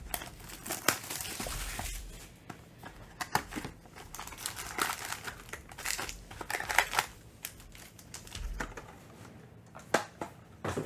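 A cardboard trading-card hobby box being opened and its foil-wrapped card packs pulled out and stacked. The foil wrappers crinkle and rustle in bursts, with light taps and clicks, then a quieter stretch and a few more taps near the end.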